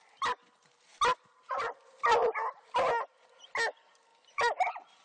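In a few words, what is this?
dog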